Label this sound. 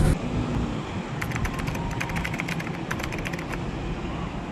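bus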